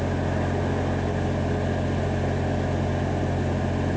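A steady low engine hum, idling without change.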